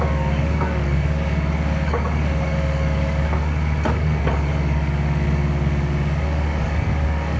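Yanmar ViO50 mini excavator's diesel engine running steadily while the boom and bucket are worked, with a higher hydraulic whine that comes and goes. Several short knocks from the working arm are heard, the loudest a little before halfway.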